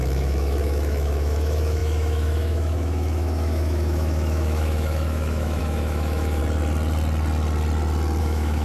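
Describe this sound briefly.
Tractor diesel engine running steadily at a loud, constant level.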